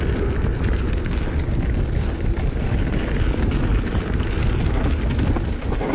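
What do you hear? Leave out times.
Wind buffeting the microphone and tyres rumbling over a dirt trail on a fast mountain bike descent.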